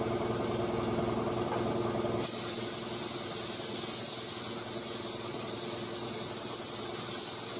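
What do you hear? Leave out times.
Compressed-air paint spray gun (3M Performance gun, 1.4 mm tip at about 15–19 psi) hissing steadily as it sprays automotive paint. The hiss drops out briefly a few times as the trigger is let off between passes, over a steady low hum.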